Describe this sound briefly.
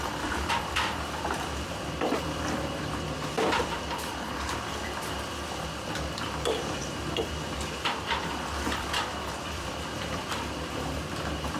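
Construction-site work: a dozen or so irregular metal clanks and scrapes, like a shovel striking and scraping, over a steady low machine hum.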